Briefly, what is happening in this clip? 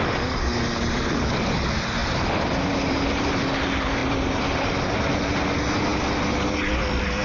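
Motorcycle engine running steadily at speed over sand.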